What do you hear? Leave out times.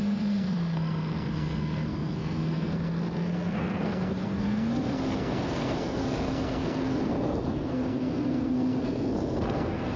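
Radio-control airplane's engine and propeller in flight, heard close up from the on-board camera, with wind rushing over the microphone.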